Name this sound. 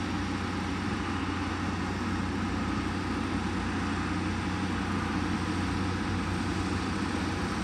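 engine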